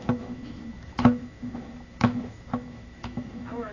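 A few faint sharp clicks and taps at uneven spacing, about six in all, from objects being handled on a lectern, over a steady low hum.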